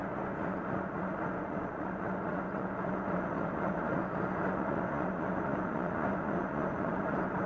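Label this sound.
truck engine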